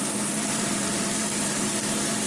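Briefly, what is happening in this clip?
Pieces of beef steak sizzling in a hot frying pan: a steady frying hiss with a few louder spells and a steady low hum underneath, sped up to double speed.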